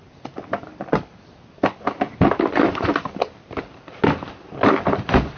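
Irregular close clicks, knocks and rustles of hands handling a rubber-band bracelet and small objects right by the microphone, starting about half a second in and loudest in two sharp knocks near the end.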